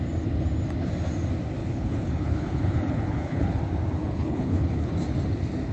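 CSX intermodal freight train's cars, trailers on flatcars and containers in well cars, rolling past with a steady low rumble.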